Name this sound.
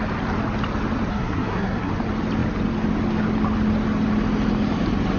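flowing water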